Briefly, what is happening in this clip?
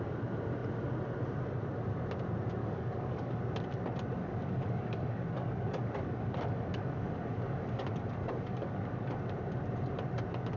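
Steady low hum of a car running, heard from inside the closed cabin. Scattered sharp clicks stand out above it.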